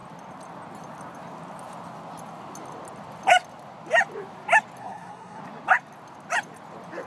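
A dog barking during rough play with other dogs: five short, sharp barks starting about three seconds in, three close together, then two more a little later.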